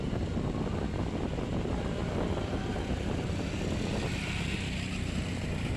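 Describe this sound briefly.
Steady road noise from riding a motorcycle through traffic: wind rushing over the microphone, with the motorcycle engine running underneath.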